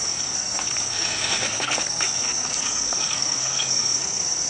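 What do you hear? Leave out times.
A steady, high-pitched insect chorus of crickets or similar insects, trilling without a break.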